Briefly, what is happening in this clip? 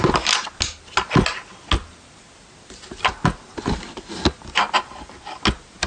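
Handling noise from a camera being set up and positioned at close range.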